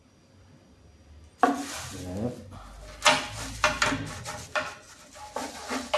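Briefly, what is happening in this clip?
Hard plastic toy parts knocking and clattering, with plastic wrapping rustling, as a wrapped piece of a Playmobil pirate ship is pushed into the plastic hull.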